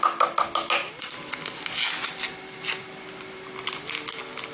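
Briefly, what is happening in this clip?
Cake batter being made in a stainless-steel bowl: a quick run of clinks and taps against the metal bowl as flour is tipped in.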